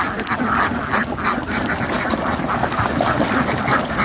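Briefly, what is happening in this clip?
A large flock of domestic ducks quacking continuously, many calls overlapping into a steady din.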